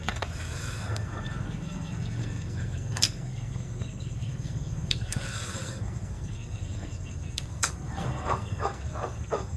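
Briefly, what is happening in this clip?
Balut eggshell being peeled and cracked by hand, with a metal spoon clicking against a metal tray and sauce bowl, and eating sounds.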